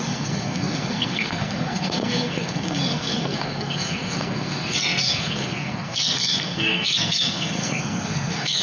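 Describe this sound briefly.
Birds chirping.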